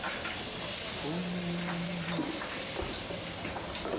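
Busy buffet-restaurant background noise: a steady hiss with scattered clinks of dishes and utensils. About a second in, a low tone is held for about a second.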